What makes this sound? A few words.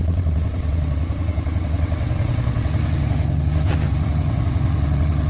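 motorcycle engine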